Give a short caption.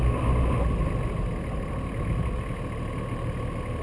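Nissan Patrol 4x4's engine running steadily as it drives over snow, with the hiss of tyres and wind.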